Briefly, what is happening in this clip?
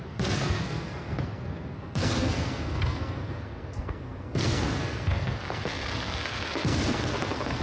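Aerial fireworks shells bursting overhead.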